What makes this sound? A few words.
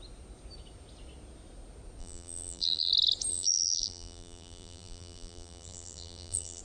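bird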